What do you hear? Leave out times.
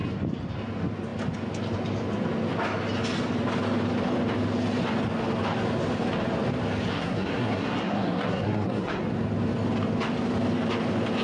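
Steady mechanical hum with a noisy rumble, broken by scattered rattles and clicks.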